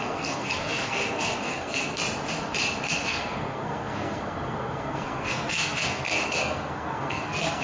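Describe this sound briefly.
Kitchen knife cutting along a mahi-mahi's back, a run of short rasping strokes as the blade slices through the skin and along the backbone, in three bursts.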